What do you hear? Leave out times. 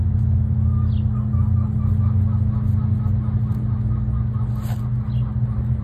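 Outdoor ambience: a steady low hum throughout.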